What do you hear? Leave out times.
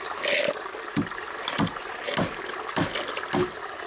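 Hammer driving nails into a wooden plank.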